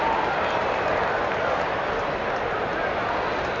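Steady background murmur of a ballpark crowd, with no distinct cheers or impacts.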